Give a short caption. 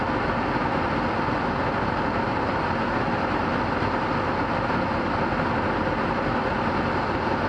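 Steady in-cabin drone of a light single-engine propeller airplane's engine and propeller in a descent, heard through the cockpit.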